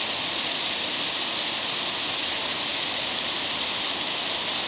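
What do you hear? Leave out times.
Steady rushing of river water pouring over a low dam spillway and through shallow riffles.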